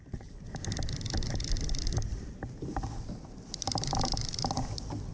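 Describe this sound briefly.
Conventional saltwater reel being cranked against a bent rod while fighting a fish, with small clicks from the reel. Under it, water sloshing against the kayak and wind on the microphone.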